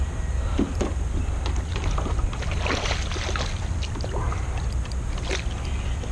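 Splashes and short clicks as a hooked small bass thrashes at the pond surface and is reeled in to the dock on a spinning rod, over a low steady rumble.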